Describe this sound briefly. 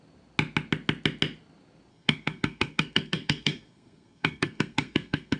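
A steel leather beveler being struck rapidly with a maul, beveling the cut lines of a floral design in damp veg-tan leather.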